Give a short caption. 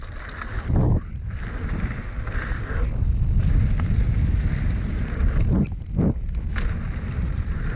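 Mountain bike riding fast down a dirt jump trail: wind buffeting the action camera's microphone and knobby tyres rolling over packed dirt.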